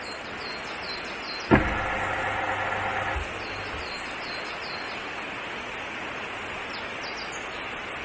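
A remote webcam's pan-tilt motor starts with a loud click about one and a half seconds in, runs with a steady electric whir for about a second and a half, and stops with a knock as the camera re-aims. A steady hiss lies underneath.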